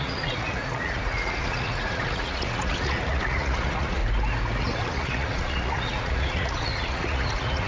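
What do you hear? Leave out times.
Running stream water with birds chirping and singing, over a steady low rumble.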